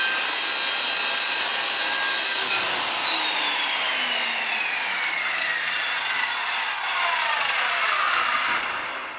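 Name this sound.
circular saw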